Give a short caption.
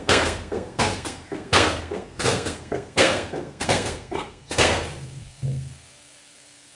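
Wintermann 900 Pro polyurea and foam spray machine starting to cycle.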